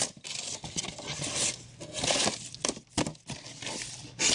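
A printed cardboard art box being folded together by hand: stiff cardboard panels and flaps scraping and rubbing in repeated strokes, with a few sharp knocks in the second half as the panels are pushed into place.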